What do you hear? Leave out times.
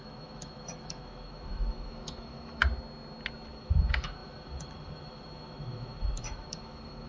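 Irregular, scattered clicks of a computer keyboard and mouse.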